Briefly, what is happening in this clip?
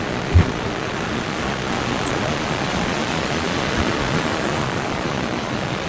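Steady rush of ocean surf washing in.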